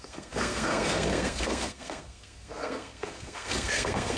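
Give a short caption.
Footsteps and clothing rustle of a person going down a narrow stairway.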